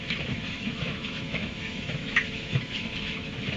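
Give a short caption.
An equine eating hay in a straw-bedded stall: irregular crunching and rustling.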